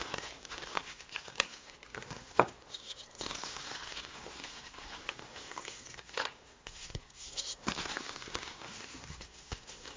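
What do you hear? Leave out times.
Bare hands crushing blocks of dyed gym chalk and squeezing the loose powder: dry crunching and crumbling, with sharp cracks scattered throughout.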